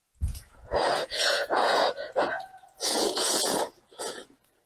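Rice noodles in soup being slurped into the mouth: a run of airy slurps, the loudest, hissiest one about three seconds in, then a short one.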